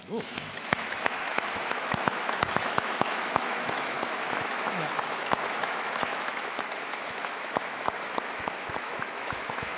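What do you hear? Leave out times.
Audience applauding.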